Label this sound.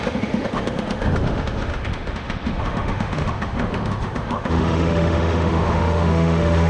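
outboard motor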